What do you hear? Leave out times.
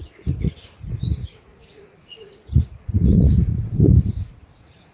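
Several small birds chirping in scattered short calls, broken by low rumbling bursts of wind buffeting the phone's microphone.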